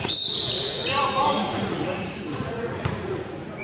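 A referee's whistle gives one steady, high blast about a third of a second in, lasting about a second, in a large gym, with voices and a few sharp knocks of a basketball on the hardwood floor after it.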